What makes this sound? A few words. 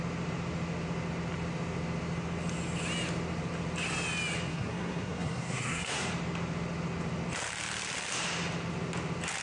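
impact driver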